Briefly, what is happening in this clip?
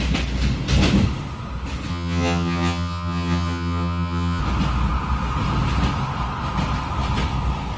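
A railway passenger train running on jointed track.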